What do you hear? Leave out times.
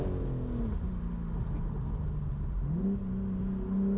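BMW M4 G82's 3.0-litre twin-turbo inline-six running through a full titanium valved cat-back exhaust, with the revs climbing and falling several times as the car is driven.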